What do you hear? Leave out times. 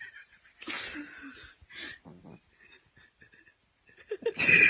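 A cat vocalising with its mouth wide open and fangs bared, in a string of short breathy bursts.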